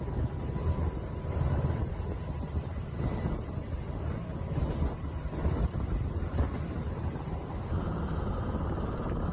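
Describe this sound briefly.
Black Hawk helicopter's rotors and engines running steadily while it hovers for a hoist rescue, heard at the open cabin door. Wind buffets the microphone, and a steady thin whine runs through the noise.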